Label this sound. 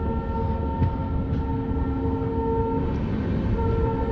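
train horn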